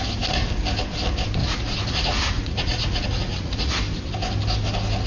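Pen writing on paper: faint, irregular scratchy strokes as words are written out by hand.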